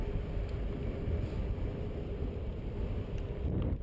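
Wind rushing over the microphone of an action camera on a moving road bike, mixed with tyre and road rumble and a steady hum. It gets briefly louder near the end.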